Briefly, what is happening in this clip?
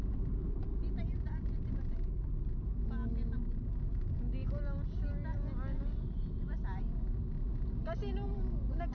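Steady low rumble of a car driving on a concrete road, heard from inside the cabin, with people talking over it throughout.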